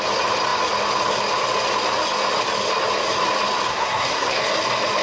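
Harbor Freight vertical bandsaw running, its blade cutting through a hand-fed length of metal pipe. The sound comes up quickly at the start, then runs steady and even.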